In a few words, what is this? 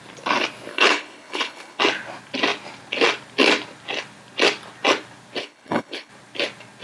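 chewing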